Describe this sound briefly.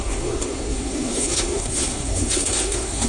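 Indian fantail pigeons cooing softly and steadily.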